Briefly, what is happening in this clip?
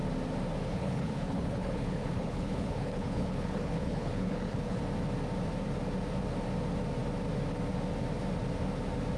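Inside a 2018 Gillig CNG bus with a Cummins Westport L9N engine and an Allison B400R automatic transmission, driving: steady engine and road noise, with whining tones that glide up and down as it runs.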